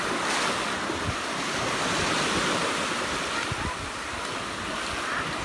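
Small waves breaking and washing onto a stony beach, a steady hiss of surf, with wind rumbling on the microphone.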